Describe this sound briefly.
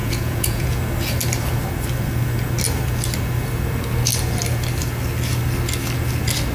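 Ulanzi metal hot shoe mounts clicking and clacking as they are handled and fitted together: scattered light clicks at irregular spacing.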